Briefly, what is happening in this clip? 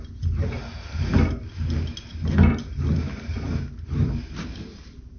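Hands working at a copper tub-spout pipe stub in a tiled wall: irregular rubbing and scraping with scattered knocks.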